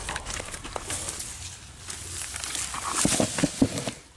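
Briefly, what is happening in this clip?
Rustling and crackling of dry ground debris being disturbed, with many small sharp clicks.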